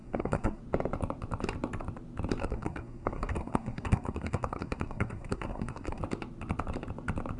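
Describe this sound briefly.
Fast typing on a KBDfans KBD75 v3.1 mechanical keyboard fitted with lubed and filmed Gateron Silent Black switches, Gateron Ink Gold stabilizers and OEM Dolch keycaps.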